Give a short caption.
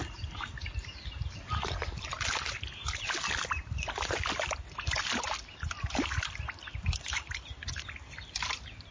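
Hands and a metal bowl splashing and sloshing in shallow, muddy water as the mud is groped and scooped for fish: many short, irregular splashes.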